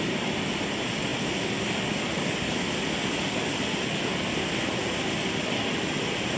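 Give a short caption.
Clayton & Lambert Model 238 gasoline blowtorch burning with a steady, even rush of flame that holds the same level throughout. The burner is still warming up, and the flame burns yellow rather than blue.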